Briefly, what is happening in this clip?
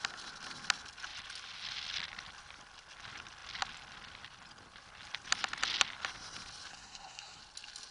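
Wheels of a land-sailing rig rolling over gritty pavement, picked up by a camera fixed to the rig as a steady crackling rattle, louder in several stretches.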